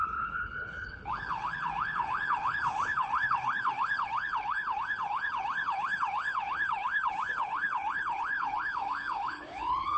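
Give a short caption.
MFS fire truck siren on an emergency run.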